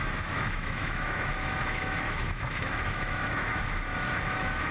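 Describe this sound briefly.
1981 Cigarette 27 Squadron powerboat running at speed on its 540 V8 through a Konrad sterndrive. The steady engine noise is mixed with the rush of hull spray and wind on the microphone.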